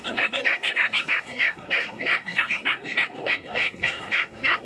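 Puppies yipping and whimpering: a fast, continuous run of short high-pitched cries, several a second.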